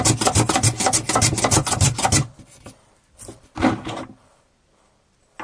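Freshly sharpened Stanley No. 4½ hand plane taking shavings off padauk, sped up so the strokes come in a rapid swishing run of about eight a second. It stops about two and a half seconds in, followed by a couple of soft knocks.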